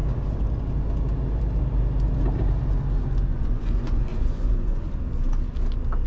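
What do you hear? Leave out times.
Engine and road noise inside the cab of a moving Iveco lorry.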